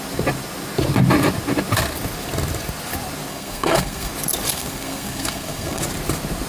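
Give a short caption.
Thin steel wire and a slim metal rod clicking and scraping together as the wire is bent around the rod to form an eye on a wine-cork popper lure. Irregular small metallic clicks and scrapes.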